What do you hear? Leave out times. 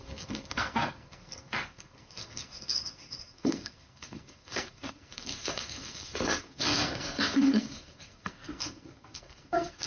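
Black poodle puppies scuffling and playing.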